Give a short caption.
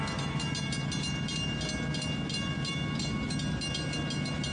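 Cars passing on the road at a railroad grade crossing.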